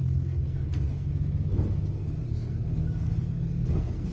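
Steady low engine and road rumble of a moving road vehicle, heard from inside it, easing off near the end.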